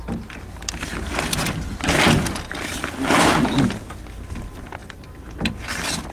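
Stiff sailcloth rustling and crinkling as a gathered sail is handled and its slides are fed onto the boom, in irregular swishes with small clicks; the two loudest swishes come about two and three seconds in.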